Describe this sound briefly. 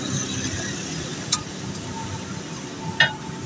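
Metal scraper and knife clinking against a flat steel griddle while chicken is scraped and cut on it.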